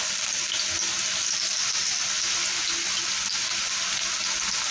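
Radish pakoda batter deep-frying in hot oil: a steady sizzle scattered with many small crackling pops.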